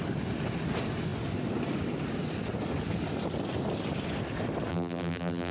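Steady rushing noise of a passenger train running at speed, with wind rushing past a phone held out of an open window.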